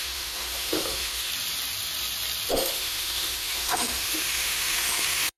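Vegetables sizzling as they fry in a pan while being stirred with a spatula, with a few short knocks of the spatula against the pan, the loudest about two and a half seconds in. The sound cuts off suddenly near the end.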